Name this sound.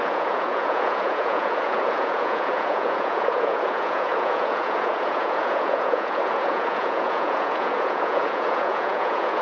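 stream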